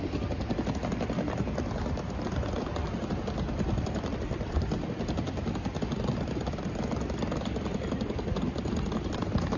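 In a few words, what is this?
street traffic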